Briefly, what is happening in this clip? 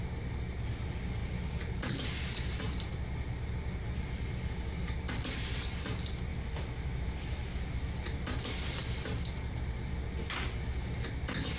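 Automatic screw feeder and auto-feed electric screwdriver running.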